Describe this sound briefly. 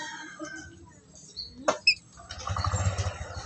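Black-capped lory giving short squawks and chatter.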